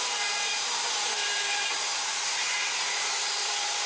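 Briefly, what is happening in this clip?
Handheld electric rotary carving tool grinding into wood: a steady high whine over gritty scraping as the burr cuts the carving.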